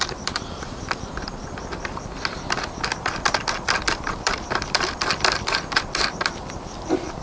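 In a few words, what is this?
helmet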